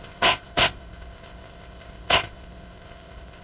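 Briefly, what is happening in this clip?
Sharp mechanical clicks in a slow, even rhythm.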